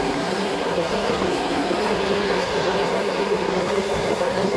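Fiber laser engraver running an engraving pass over a zirconium coin, a steady machine hum.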